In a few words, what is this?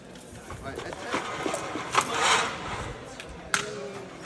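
humanoid robot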